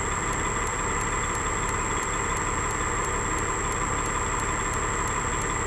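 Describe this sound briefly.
Kenworth truck's diesel engine idling steadily.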